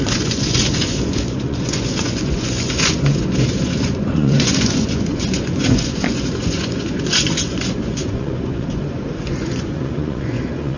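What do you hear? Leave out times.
Clear plastic wrapping crinkling and tearing as it is cut with a box cutter and pulled off a stack of CD cases, with scattered sharp crackles and clicks.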